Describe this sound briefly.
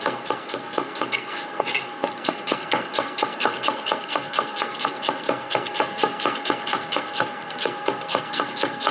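Kitchen knife rapidly slicing red cabbage into fine shreds.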